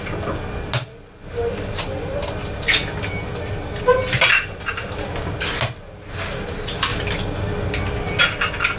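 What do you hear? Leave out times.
Eggs being cracked against the rim of a hard mixing bowl: a string of irregular sharp knocks and clinks, some ringing briefly.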